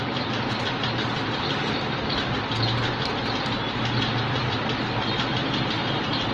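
Steady rushing background noise with a low hum underneath and a few faint light clicks.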